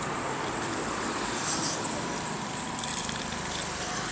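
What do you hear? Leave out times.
Roadside traffic ambience: a steady hum of passing motorbikes and cars, with faint voices in the background.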